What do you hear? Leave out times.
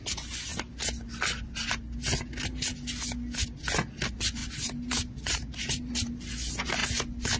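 Large oracle cards being hand-shuffled.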